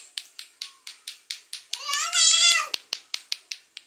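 A baby's high, wavering squeal lasting nearly a second, about two seconds in, over rapid, even clacking of about five clicks a second that stops near the end.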